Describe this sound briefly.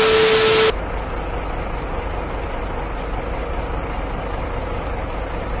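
TV-static glitch transition effect.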